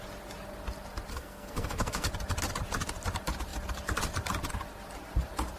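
Computer keyboard typing: an irregular run of key clicks starting about two seconds in and stopping shortly before the end, as a short line of text is typed.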